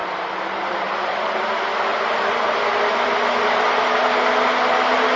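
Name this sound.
electric fan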